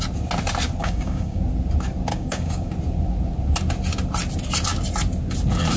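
A cardboard retail box being handled and its end flap worked open by hand: scattered scrapes and light clicks of cardboard, one sharper click a little after two seconds in, over a low steady rumble.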